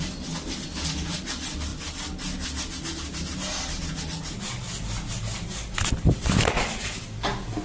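Camera phone being picked up off the floor and handled: hands rubbing and knocking against the microphone in a loud cluster about six seconds in, after several seconds of low room hum.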